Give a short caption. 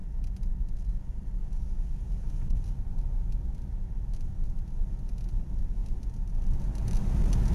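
A car driving, heard from inside the cabin.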